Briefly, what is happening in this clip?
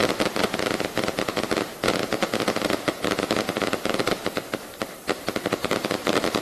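A long string of firecrackers from a balloon's firework rig going off in a rapid, continuous crackle.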